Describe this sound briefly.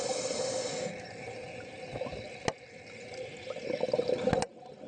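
Scuba diver's regulator breathing underwater: a short hiss with each inhalation.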